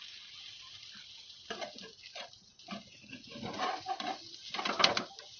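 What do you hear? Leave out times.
An egg omelette frying in a nonstick pan.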